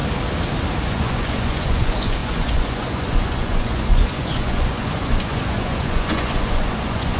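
Water dripping and trickling after rain, an even hiss with a low rumble beneath, with two brief bird chirps around the middle.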